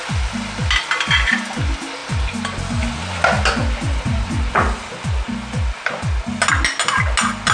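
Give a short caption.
Goat meat sizzling in an aluminium caldero as sliced peppers and onions go in and are stirred, with a steady frying hiss.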